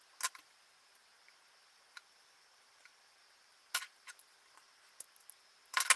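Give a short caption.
Scattered small clicks and taps of a plastic wall plug.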